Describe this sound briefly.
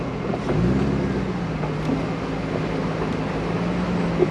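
Mercedes G-Class engine running while the truck drives slowly along a rough dirt track, with tyre and track noise underneath.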